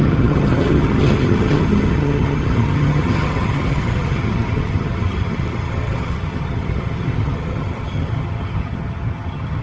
VEHMisc glass recycling truck 2022-07-04 TK SASSMKH8020
A glass recycling truck arrives, dumps a lot of glass into the truck, and then pulls away.
Microphones: Sennheiser MKH 8020 in SASS
Recorder: Zaxcom Maaxx